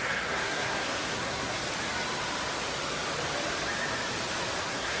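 Steady rushing and splashing of water from splash-pad floor jets spraying up through shallow water.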